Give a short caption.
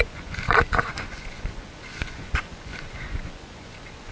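Handling noise from an action camera being moved about.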